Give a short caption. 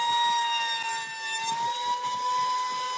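Table-mounted wood router running at high speed, a steady high whine that sags slightly in pitch a few times as the bit cuts into a pine block fed along the fence.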